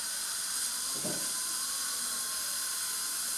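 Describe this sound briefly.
Dental handpiece with a fine bur running steadily, a whine over a hiss that wavers slightly in pitch, as excess composite is trimmed away from around tooth-bonded Invisalign attachments.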